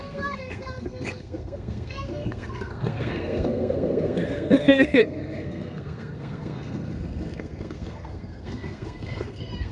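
Children's voices and chatter, with a louder, rougher stretch of sound from about three to five and a half seconds in.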